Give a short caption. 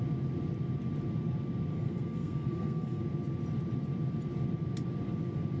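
Boeing 777 cabin noise in flight: a steady loud rush of airflow and engine drone.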